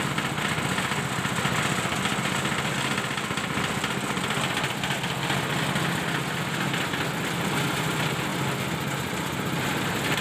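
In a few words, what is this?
small engine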